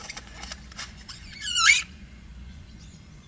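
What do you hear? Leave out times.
Great-tailed grackle calls: scattered sharp chirps and falling whistles.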